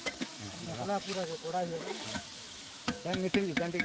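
Meat curry sizzling in a large aluminium pot as a metal ladle stirs it, with sharp clicks of the ladle against the pot.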